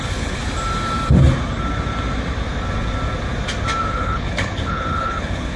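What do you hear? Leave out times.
Heavy construction equipment at work.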